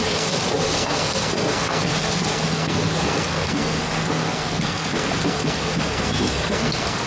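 Moving train heard from an open carriage doorway: a steady rushing noise with a low steady drone underneath and scattered knocks.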